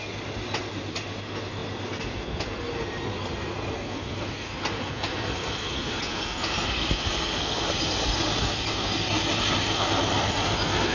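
Passenger coaches of a State Railway of Thailand train rolling slowly over the station tracks, wheels clicking at the rail joints, the rumble growing louder toward the end.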